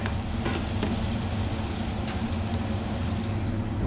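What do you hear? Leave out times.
Busy kitchen sound: food sizzling in pans over a steady low hum.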